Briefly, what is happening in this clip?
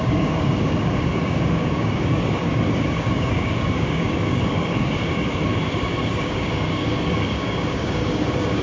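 Z 50000 Francilien electric train braking into an underground station. There is a steady rumble of wheels on rail, and the traction motors give a whine that falls in pitch as the train slows.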